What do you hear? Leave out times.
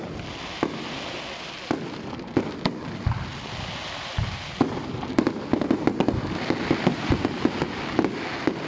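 Fireworks display: aerial shells bursting with sharp bangs and crackling.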